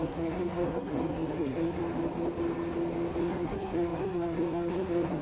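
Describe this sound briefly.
Running sound inside an Izu Kyuko 8000 series electric train: the steady low-pitched tones of its Hitachi-built chopper control and traction motors over the rumble of the wheels on the rails.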